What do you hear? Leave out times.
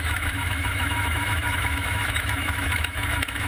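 Vintage supermodified race car's engine running hard under racing load, heard from a camera inside the open cockpit. It is a loud, steady drone with no big changes in pitch.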